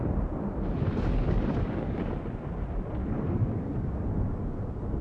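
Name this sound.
rumble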